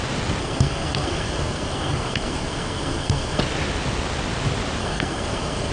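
Football being struck during goalkeeper training: sharp thuds of kicks and catches, about eight times, some in quick pairs.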